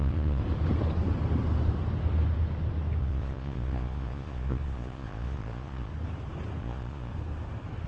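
Steady wind noise rumbling on the microphone over water lapping, with a few faint splashes from a kayak paddle.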